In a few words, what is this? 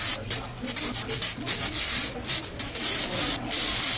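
spray can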